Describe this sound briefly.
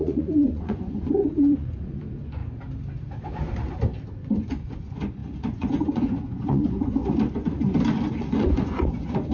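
A loft full of racing pigeons cooing, many birds overlapping.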